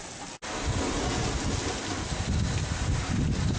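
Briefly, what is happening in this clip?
Garden-hose water spraying from a PVC undercarriage washer wand: a steady hiss.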